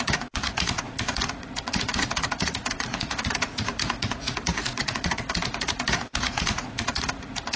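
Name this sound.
keyboard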